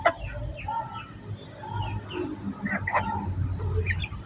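Bantam chickens clucking in short, soft calls while pecking at scattered feed, with a few sharp clicks and faint high chirps among them.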